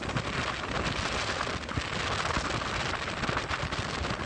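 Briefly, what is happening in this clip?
Running noise of a moving Indian Railways express train heard from outside the coach: a steady rush of wheels on the track and air streaming past, with wind buffeting the microphone.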